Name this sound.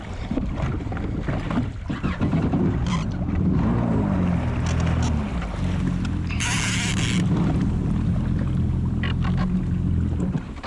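jet ski engine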